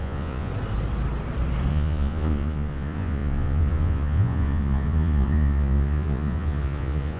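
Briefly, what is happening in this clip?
City street traffic.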